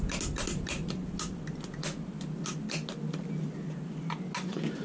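Irregular sharp clicks and taps, about a dozen in a few seconds, from an Evolution 165 mm circular saw's plastic and metal parts being handled.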